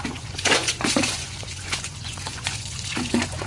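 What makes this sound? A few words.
water splashing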